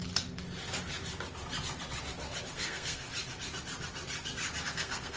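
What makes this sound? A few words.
hand rubbing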